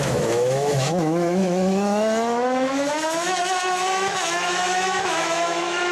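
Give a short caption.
Open-cockpit sports prototype race car engine at full hillclimb effort.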